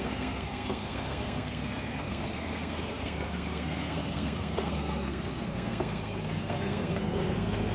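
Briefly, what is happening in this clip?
Diesel engine of a heavily loaded Hino truck running under load as it pulls slowly through a hairpin bend.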